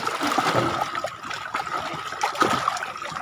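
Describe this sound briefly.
Water splashing and sloshing in irregular scoops as a swamped wooden outrigger canoe is bailed out by hand.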